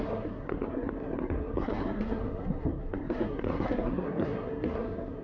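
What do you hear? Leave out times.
Battle soundscape fading in: a low rumble swells.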